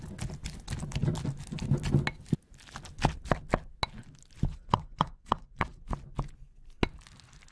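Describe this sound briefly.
Close, wet squelching and sticky clicking of soy-marinated crab roe and innards being squeezed out over rice and stirred into it with a spoon in a ceramic bowl, with many small clicks and taps.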